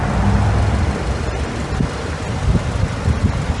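Low, steady outdoor background rumble with a few faint ticks.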